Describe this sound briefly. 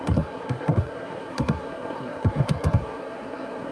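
ASUS X543UA laptop's CPU cooling fan running steadily with a whine made of several fixed tones, a noise the owner likens to a jet engine.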